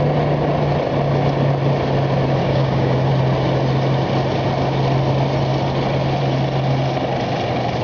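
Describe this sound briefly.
Heavy tracked military vehicles, a T-90 tank among them, driving past close by: a loud, continuous engine drone with steady low tones that dip and rise slightly in pitch as the vehicles go by, over a dense noise of tracks and running gear on the road.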